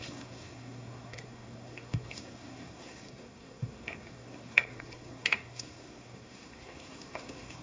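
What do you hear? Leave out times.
Scattered small clicks and taps from a precision screwdriver and gloved hands working the front screws of a Canon EOS 60D body.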